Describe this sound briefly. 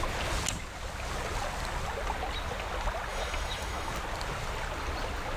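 Water sloshing as someone wades along a shallow creek, with a couple of sharp clicks.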